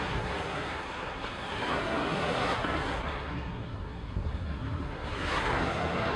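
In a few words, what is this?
ocean waves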